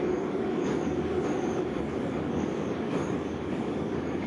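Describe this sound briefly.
Metro train running through a tunnel, heard from inside the car: a steady, loud rumble of wheels on rails.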